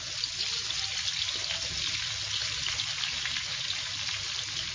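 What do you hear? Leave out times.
Sliced onion rings sizzling in hot oil in a wok, a steady crackling hiss.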